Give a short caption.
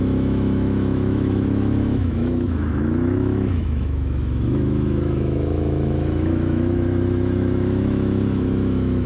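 ATV engine running while riding, its revs rising and falling with the throttle.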